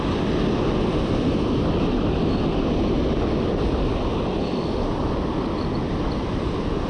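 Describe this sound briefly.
Surf washing up on a sandy beach, with wind rumbling on the microphone.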